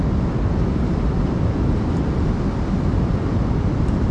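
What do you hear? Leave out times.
Small wood campfire with a few sharp snaps and cracks from the burning and handled sticks, over a loud, steady rushing noise.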